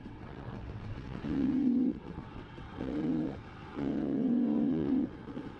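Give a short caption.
2019 KTM 300 XC-W TPI two-stroke dirt bike engine being ridden on a trail, revving in repeated throttle bursts with its pitch rising and falling, including a run of quick throttle blips.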